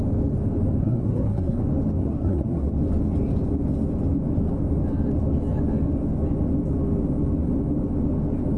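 Steady engine and tyre rumble of a coach at road speed, heard from inside the passenger cabin, with a faint high whine above it.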